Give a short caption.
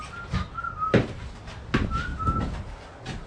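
A person whistling a short tune in three phrases, the first the longest, over scattered knocks and clicks from taking apart a plastic greenhouse shed.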